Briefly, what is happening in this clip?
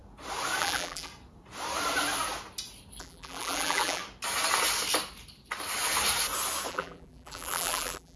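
A zebra (day-and-night) roller blind is being raised by hand with its pull cord.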